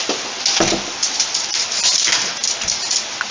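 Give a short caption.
Small dog's claws clicking and scratching on a tile floor and against a door, in quick irregular clicks as it dances about and paws at the door.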